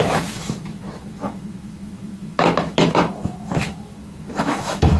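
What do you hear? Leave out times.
A cardboard toy-blaster box being handled and turned over in the hands: scuffing and rustling of the cardboard, with scattered knocks and dull thumps.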